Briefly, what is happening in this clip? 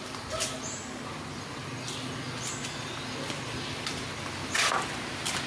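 Outdoor ambience.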